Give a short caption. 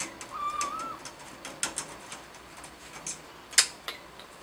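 A cat meowing quietly a few times.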